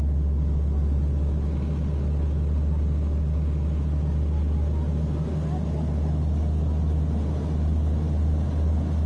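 Turboprop airliner's engines and propellers droning steadily, heard from inside the cabin on landing approach with the landing gear down; a deep even hum with a slight beating wobble near the end.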